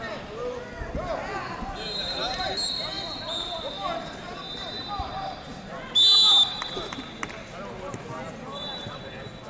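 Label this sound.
whistle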